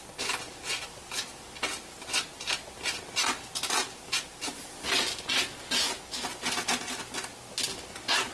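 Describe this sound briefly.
Fine Woodland Scenics rock debris being rubbed between fingertips and sprinkled onto a glued baseboard, making an irregular run of small patters and rubbing ticks.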